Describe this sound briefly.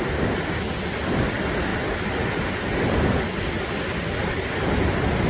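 Rough storm surf breaking and washing up a sandy beach.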